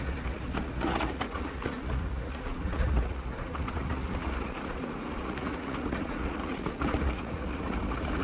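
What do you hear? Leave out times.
Wind rumbling over a GoPro Hero 8's microphone as a mountain bike descends a dirt forest trail, with tyres rolling over dirt and stones and frequent knocks and rattles from the bike over bumps.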